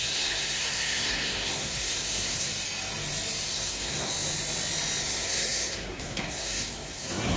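A steady high hiss at the water tub as the wet damascus blade is handled. About seven seconds in, a belt-driven buffing wheel machine comes in with a steady low motor hum.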